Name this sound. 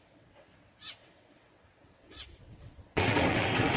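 animal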